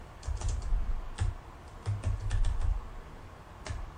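Computer keyboard being typed on: faint keystroke clicks in several short bursts with pauses between them.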